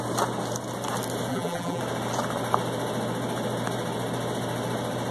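Steady low hum with a few faint ticks, then one sharp crack near the end: a single shot from a Jennings J-22 .22 LR pocket pistol.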